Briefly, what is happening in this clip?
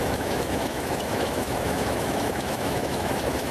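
Steady heavy rain falling and splashing, with water streaming off a roof edge.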